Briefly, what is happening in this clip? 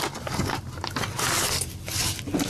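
Crinkling and rustling of a clear plastic outer sleeve and paper insert as a vinyl LP is slid out of its jacket and handled, with irregular light rustles and small clicks.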